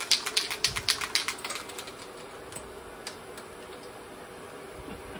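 A Liquitex spray-paint can being shaken, its mixing ball rattling in quick clicks for about the first two seconds. A steady hum continues after the rattling stops.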